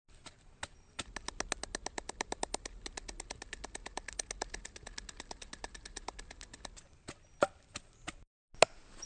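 Wooden pestle pounding red chillies and garlic in a wooden mortar: a fast, even run of knocks for several seconds, then a few separate strikes, one of them loud.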